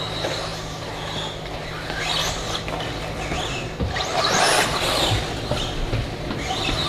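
Electric 1/10-scale RC buggies running on an indoor clay track, their motors whining up and down as they accelerate and brake through the turns, loudest about four and a half seconds in, over a steady low hum.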